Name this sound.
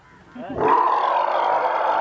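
elephant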